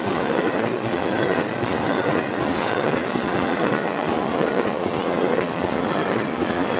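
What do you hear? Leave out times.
Empty flatcars of a Norfolk Southern freight train rolling past at speed: a loud, steady rumble and clatter of steel wheels on the rails.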